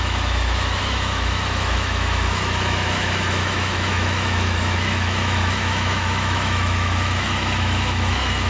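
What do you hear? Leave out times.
Triumph Tiger 1050's inline three-cylinder engine idling steadily.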